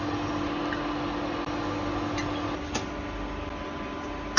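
A small motor or fan-driven appliance running with a steady hum, with a light click about three seconds in and a sharper click near the end.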